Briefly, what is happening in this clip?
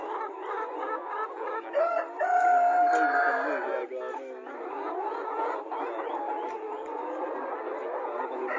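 A flock of chickens, mostly Black Australorps, clucking and calling over one another.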